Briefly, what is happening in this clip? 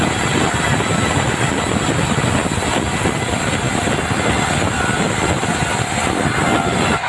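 Sawmill band saw ripping a dry bengkirai (yellow balau) beam: a steady, loud cutting and machine noise from the blade in the hardwood and its motor.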